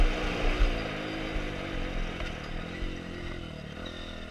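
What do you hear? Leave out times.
Honda CRF motocross bike's engine, heard from on board, revving hard and dropping off again and again as the rider opens and closes the throttle around the track.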